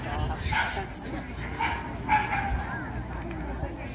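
A dog giving a few short, high barks over the chatter of a crowd.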